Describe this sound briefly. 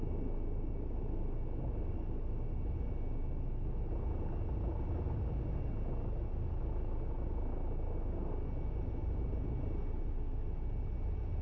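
Airbus EC135 twin-turbine helicopter heard from inside the cockpit as it lifts off and climbs in a vertical takeoff: steady rotor and engine noise with a deep rumble and a thin, steady high whine above it.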